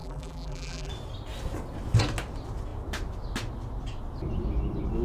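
A plastic trash can being moved and set down, with one sharp knock about two seconds in, then a few lighter clicks and rustling.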